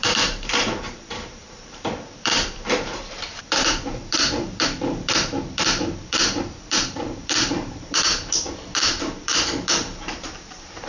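Hand staple gun firing staples one after another, about two a second, fastening wire hardware cloth to a wooden box; each shot is a sharp snap, with a short pause about one and a half seconds in.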